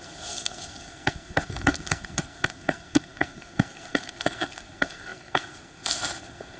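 Hard, fire-baked clay casing around a chicken being knocked repeatedly to crack it open: about fifteen sharp knocks, three or four a second, starting about a second in.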